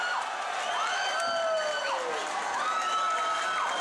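Crowd cheering a knockout in a Muay Thai stadium, with several long, high shouts that rise, hold and fall over the din.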